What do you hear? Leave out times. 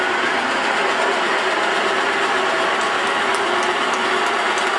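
Articulated lorry hauling a fairground trailer down a hill and passing close at low speed: a steady diesel engine and running-gear noise.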